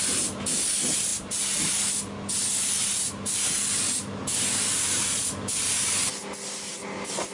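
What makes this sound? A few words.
spray gun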